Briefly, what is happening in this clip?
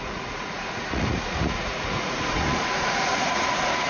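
ED78 electric multiple unit getting under way: its traction drive gives a whine of several tones that climbs slowly in pitch as it gathers speed, over the rumble of the train.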